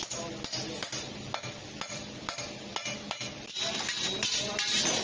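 Hand hammer tapping on a thin steel sheet-metal drum lid: a quick, even run of sharp metallic taps, about three to four a second, some with a brief ringing ping.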